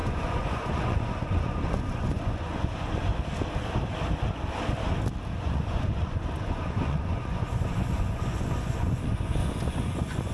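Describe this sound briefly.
Wind buffeting an action camera's microphone on a racing bicycle at speed: a loud, steady low rumble.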